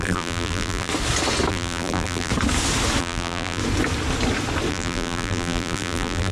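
Battered fish frying in hot oil in a skillet: a steady sizzle with scattered crackles and pops.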